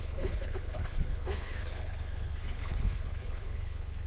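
2019 Honda CB125F's 125 cc single-cylinder four-stroke engine idling steadily, a low even drone with no revving.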